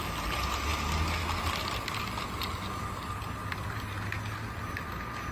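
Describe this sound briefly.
Motorised Lego train running along plastic Lego track: a steady motor whine over a low rumble.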